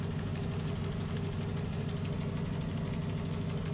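Shelby Cobra replica's 350 V8 idling steadily.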